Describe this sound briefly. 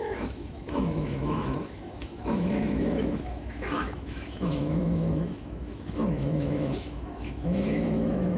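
Cats mating.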